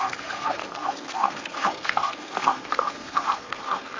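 Karelian bear dog panting in a quick, even rhythm, about three breaths a second, as it trots ahead on a leash.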